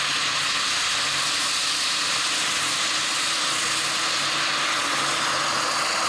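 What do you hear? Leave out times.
Jakadofsky Pro X kerosene turbine and rotor of a giant scale-model SA-315B Lama helicopter running at flight power as it lifts off into a low hover.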